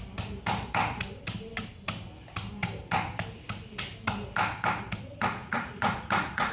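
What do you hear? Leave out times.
Cleaver chopping raw pig liver on a thick wooden chopping block.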